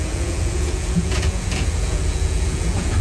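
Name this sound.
tram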